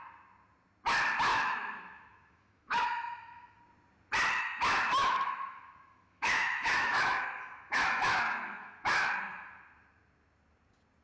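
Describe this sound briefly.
Miniature schnauzer barking at a mango: about two dozen sharp barks, some single and some in quick runs of two to four, with short pauses between. Each bark echoes off the hard tiled room.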